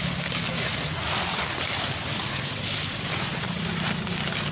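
Dry leaves rustling and crackling in short bursts as a macaque forages in leaf litter, over a low steady hum.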